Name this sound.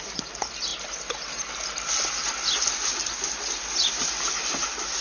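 bird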